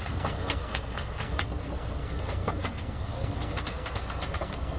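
Boat engine running steadily, with scattered sharp clicks and ticks over it.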